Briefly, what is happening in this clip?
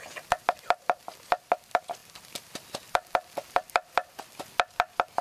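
Wooden pestle pounding in a mortar.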